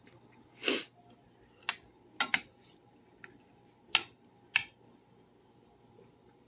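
A short hissing burst about half a second in, then a few sharp clicks and taps spread over the next four seconds.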